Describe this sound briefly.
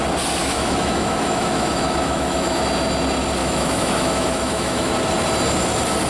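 Freight train's diesel locomotives, a Union Pacific unit leading Norfolk Southern units, approaching and running past.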